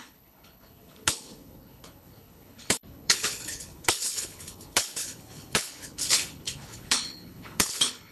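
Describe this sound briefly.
Sledgehammer blows ringing on a red-hot machete blank on a steel post anvil.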